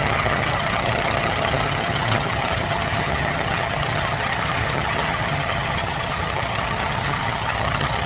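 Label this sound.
tractor engine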